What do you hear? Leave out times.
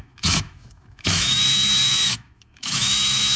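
Cordless ratchet motor running on a long extension: two short blips.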